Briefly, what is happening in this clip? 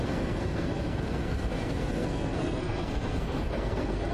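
Freight train passing close by, its covered hoppers and tank cars rumbling and clattering over the rails.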